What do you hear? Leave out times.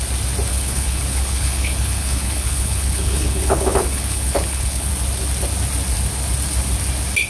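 Whole shell-on shrimp sizzling in a hot wok, over a steady low hum.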